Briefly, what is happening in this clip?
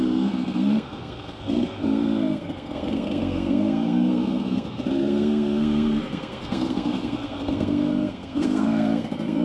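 Quad bike engine under way.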